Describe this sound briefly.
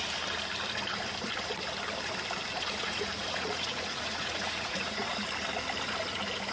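Running water trickling and babbling steadily, like a small stream.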